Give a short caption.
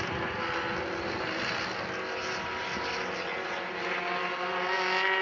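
Engines of several small 850 cc race cars running at high revs, the pitch climbing steadily as they accelerate.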